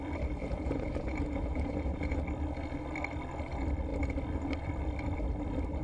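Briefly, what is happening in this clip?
Steady wind rumble on the microphone of a camera mounted on a mountain bike riding along a road, with road noise from the ride and a few sharp clicks.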